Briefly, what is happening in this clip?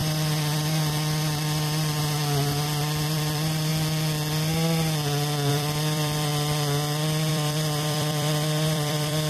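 Stihl MS 460 two-stroke chainsaw.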